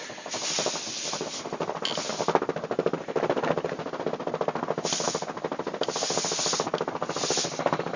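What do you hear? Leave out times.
Felt-tip marker scratching and rubbing across a cloth flag, with the fabric rustling under the hand.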